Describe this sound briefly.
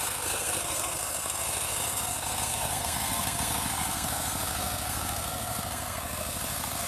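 A two-wheel power tiller's single-cylinder diesel engine runs steadily under load while its rotary tiller churns dry soil, a continuous rapid chugging clatter.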